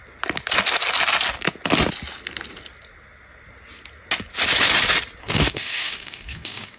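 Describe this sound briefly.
Paper bag and packaging crinkling and tearing in short, separate bursts.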